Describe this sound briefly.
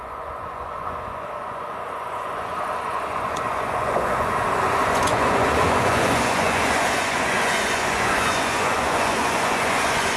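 Trains running by on a main line: the first builds to a loud, steady rolling rumble with a high whine and stops abruptly.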